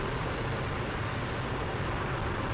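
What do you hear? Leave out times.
SAAB 9-5 Aero at high highway speed, heard from inside the cabin: a steady drone of engine, tyre and wind noise.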